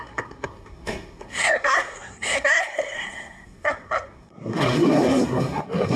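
A person laughing in short, pitched bursts, then, from about two-thirds in, a loud, rough roar with no clear pitch that comes in two surges.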